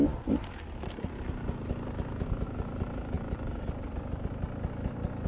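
Two-stroke Beta enduro motorcycle engine, blipped twice in the first second, then running low and steady close to idle.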